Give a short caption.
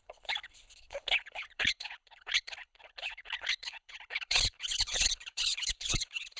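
Two Quaker parrots (monk parakeets) giving rapid, repeated short chirps and squawks: alarm calls from birds upset by a camera held close.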